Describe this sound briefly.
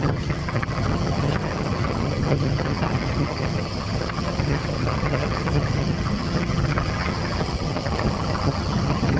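Wind buffeting the microphone during a mountain-bike ride on a dirt singletrack, with the rumble of the Cube Reaction's tyres on the trail and a few brief knocks and rattles from the bike over bumps.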